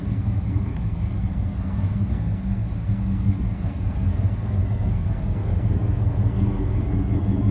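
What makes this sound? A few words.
truck engine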